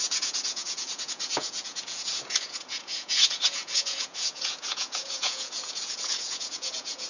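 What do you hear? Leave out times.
A transmission shaft rubbed clean by hand in quick back-and-forth strokes, a dry scratchy hiss, readying it so the seal can slide over without damage.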